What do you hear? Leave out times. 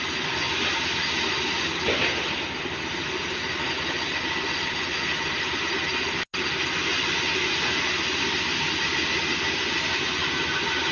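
Large vertical sawmill bandsaw running steadily and cutting merbau hardwood boards: a dense mechanical din with a thin high whine.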